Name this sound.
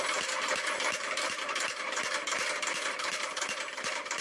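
power hammer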